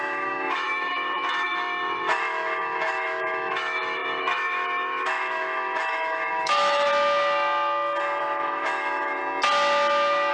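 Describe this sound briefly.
Five Ambrosian church bells in D, cast by Giorgio Pruneri in 1875, chimed by hand on cords to their clappers in a festive allegrezza, heard close up in the belfry.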